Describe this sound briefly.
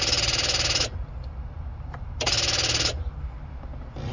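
A Nissan's starter failing to turn the engine on a weak battery: two bursts of rapid chattering.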